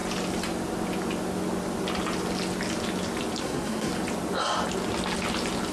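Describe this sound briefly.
Metal fork and wooden spoon tossing and lifting sauced spaghetti in an enamelled cast-iron pot: soft wet squelches and light clicks.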